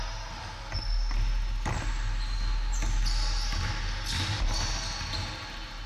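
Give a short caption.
Basketball bouncing on a hardwood gym floor during a full-court game, with sneakers squeaking and players' footsteps, echoing in a large hall. Several sharp knocks.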